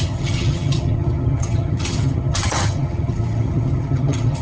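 Light clicks and knocks of baking pans and kitchen items being handled, the sharpest about two and a half seconds in, over a steady low hum.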